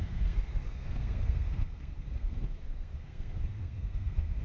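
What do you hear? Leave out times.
Wind buffeting the moving camera's microphone: a heavy, unsteady low rumble, with a faint whine that slowly slides up and down in pitch.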